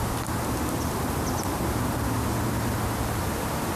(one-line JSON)
{"title": "Ringwood Ford Bottom, Minstead, UK - 042 Birds, diginoise", "date": "2017-02-11 15:40:00", "latitude": "50.89", "longitude": "-1.63", "altitude": "86", "timezone": "GMT+1"}